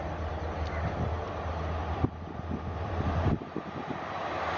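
Indian Railways WDP-4D diesel locomotive approaching with its EMD two-stroke engine running in a steady low drone, the train noise swelling toward the end. Two sharp knocks sound about two and three and a half seconds in.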